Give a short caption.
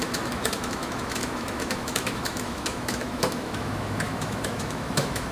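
Fast, irregular typing on a laptop keyboard.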